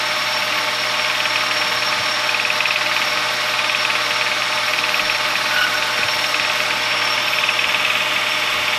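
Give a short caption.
A few light clicks.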